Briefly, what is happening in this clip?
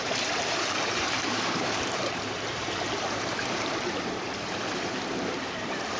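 Shallow sea water lapping and trickling among low, weed-covered rock ledges at the shoreline: a steady, even wash.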